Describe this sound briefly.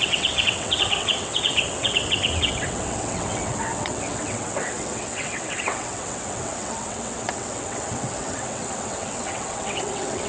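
Steady high-pitched drone of insects.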